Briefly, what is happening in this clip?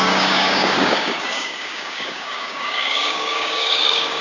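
Vehicle engine and road noise.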